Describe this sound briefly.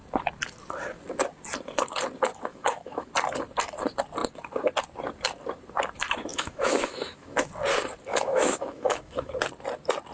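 Close-miked biting and chewing of sauce-glazed skewered food: a dense run of wet mouth clicks and chews, louder several times.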